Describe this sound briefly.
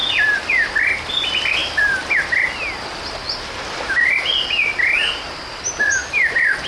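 Birds chirping.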